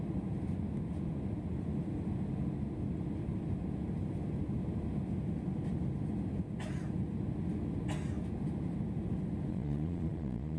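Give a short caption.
Jet airliner cabin noise during the climb after takeoff, heard from a window seat by the wing: steady, deep engine and airflow noise.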